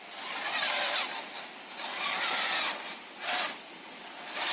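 Electric drive motor and gears of a Radio Shack Off Roader converted to a hobby-grade RC crawler, whining in four short bursts of throttle, the pitch wavering as it strains.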